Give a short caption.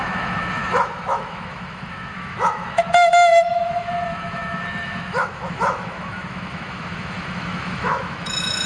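A diesel locomotive running with a steady low rumble while a dog barks in short pairs.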